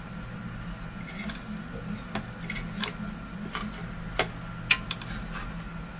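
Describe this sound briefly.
Scattered light clicks and clinks of a monitor's sheet-metal shielding frame and main circuit board being handled and fitted together, over a steady low hum.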